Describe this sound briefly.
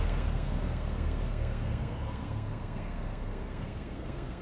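Street traffic: motorcycles and cars driving past.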